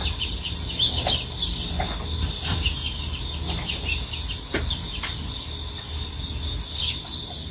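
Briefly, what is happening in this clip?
Insects trilling steadily in two high, even bands.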